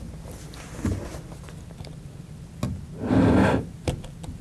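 Liquid poured from a large plastic jug into a glass, a short glugging pour about three seconds in, with light clicks and knocks of the plastic jug being handled.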